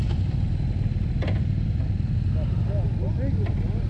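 Motorcycle engine idling steadily close by.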